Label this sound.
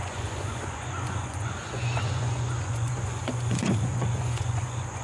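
electrical connector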